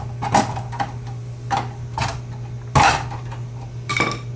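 Metal clicks and clinks from a pickup seat's steel frame and spring wires as a piece is pulled and hooked onto the frame by hand: about six scattered clicks, the loudest about two and a half seconds in, over a steady low hum.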